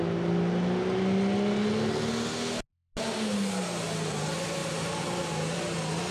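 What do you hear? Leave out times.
Allis-Chalmers D21 super stock pulling tractor's turbocharged engine at full throttle, dragging a weight-transfer sled.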